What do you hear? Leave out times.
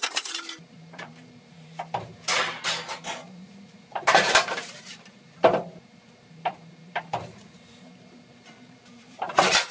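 Sheet-metal clatter at a hand brake: a series of irregular metallic clanks and rattles from the brake and the steel sheet as the Pittsburgh lock flange is folded flat and the sheet is shifted and slid into the brake.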